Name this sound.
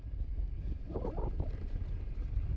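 mountain bike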